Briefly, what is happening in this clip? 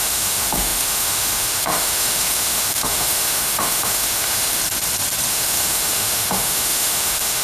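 Mung-bean-filled dough balls frying in hot oil in a pan: a steady sizzle with scattered sharp clicks and pops.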